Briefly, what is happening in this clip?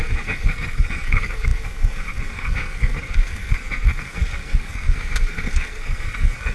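Mountain bike riding over a rough grass-and-dirt track, a steady rumble with scattered small knocks and rattles from the bike, under wind buffeting the microphone.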